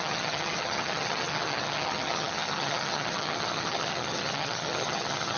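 Several OO gauge model trains running at once on adjacent tracks: a steady, even running noise of small wheels on rail and little electric motors.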